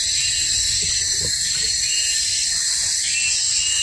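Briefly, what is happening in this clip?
Steady high-pitched drone of a tropical forest insect chorus.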